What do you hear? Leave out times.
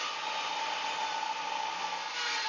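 Portable jobsite table saw running while a long board is ripped at a 30-degree bevel: a steady motor whine and blade noise, dipping a little under load as the wood is pushed through.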